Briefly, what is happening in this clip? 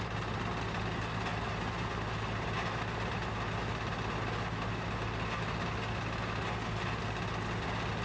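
Sand wash plant machinery running steadily: an unchanging mechanical hum with a strong low drone.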